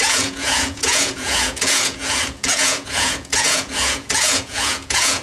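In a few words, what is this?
file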